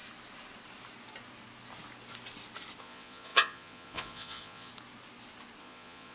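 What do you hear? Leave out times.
A few sharp clicks and light knocks as a hand handles a tin clockwork toy boat and its winding key.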